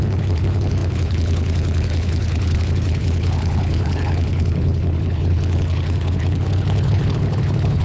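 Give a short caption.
A street-race car's engine idling with a steady deep rumble.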